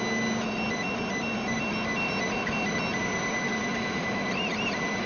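Stepper motors of a self-built Voron 1.8 3D printer whining as the toolhead moves to print the first layer: high tones that start and stop with each move, and a brief rising-and-falling whine near the end, over a steady hum. The motors are salvaged from a Kywoo Tykoon Max and quite noisy.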